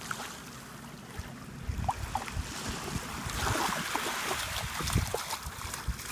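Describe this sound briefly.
Water splashing and sloshing as a dog wades out of shallow sea water, with wind rumbling on the microphone.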